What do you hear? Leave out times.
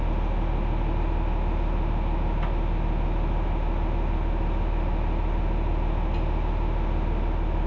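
John Deere 4640 tractor's six-cylinder diesel engine idling steadily, with a few sharp metallic clicks as the planter's hydraulic hose couplers are handled.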